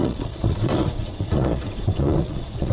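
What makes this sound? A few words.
bike pump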